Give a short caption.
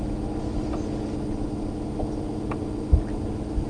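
Electric trolling motor on a bass boat running with a steady low hum, with a few dull knocks on the boat deck.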